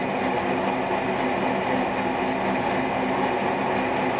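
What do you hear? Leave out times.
Milling machine running steadily, its cutter milling a hemispherical socket into steel while the rotary table turns the work; a constant machine hum with several steady tones over cutting noise.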